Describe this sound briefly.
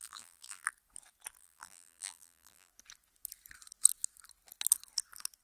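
Jelly candy being chewed right at the microphone, with a hand cupped around the mouth. It makes a dense, irregular run of quick wet clicks and squishes.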